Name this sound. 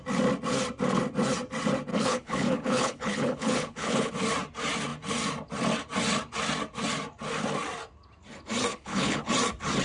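hand saw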